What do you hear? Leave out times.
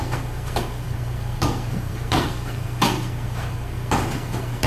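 Ball bouncing again and again off a man's head and shoulders.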